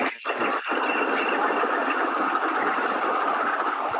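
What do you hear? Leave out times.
Recording of the Tomorrowland Speedway ride cars' small gasoline engines running together, a steady rattling engine noise that sounds like construction.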